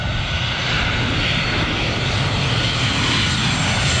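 Jet engines of a Southwest Boeing 737 coming in low on final approach and passing nearly overhead: a steady rushing noise over a deep rumble, growing louder toward the end.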